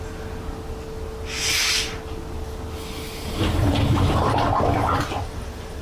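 A person blowing into a dishwasher's drain hose to push air back through a drain that won't empty: a short hard puff about one and a half seconds in, then about a second and a half of gurgling as the air bubbles through the water in the hose and sump.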